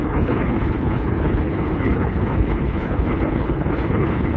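Steady rumble of wind buffeting the microphone, with engine and road noise from a motorcycle moving at highway speed.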